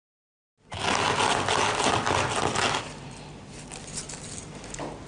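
Fried lentil dumplings (dal bori) crunching and crackling as they are crushed on newspaper, with the paper crinkling under them. It starts about a second in, is densest for the next two seconds, then goes on more quietly with scattered crackles.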